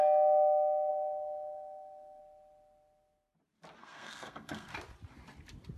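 Two-note ding-dong doorbell chime: a higher note, then a lower one a third of a second later, both ringing out and fading away over about three seconds. From about three and a half seconds in there is rustling and knocking as a door is opened.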